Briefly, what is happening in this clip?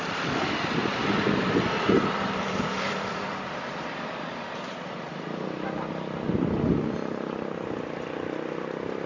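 Jet airliner engines, loud, with tones that slide downward as the aircraft passes.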